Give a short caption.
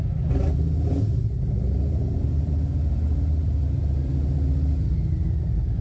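Harley-Davidson V-twin motorcycle engines running at low speed in a slow line through narrow rock tunnels, a steady loud low rumble.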